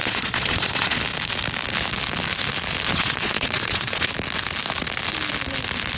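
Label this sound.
brush fire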